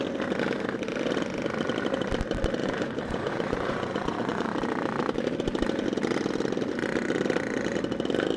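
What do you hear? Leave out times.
Two-stroke motorcycle engines, Yamaha RX-King type, idling and being revved among a group of bikes.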